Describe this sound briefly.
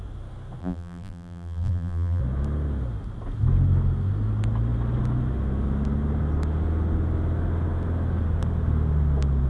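Scion FR-S's 2.0-litre flat-four engine heard from inside the cabin as the car drives off slowly, pitch rising and dropping with the throttle.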